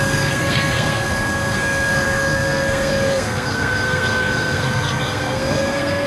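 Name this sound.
model airplane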